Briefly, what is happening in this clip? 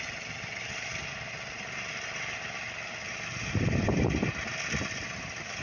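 Portable rice thresher's small engine running steadily.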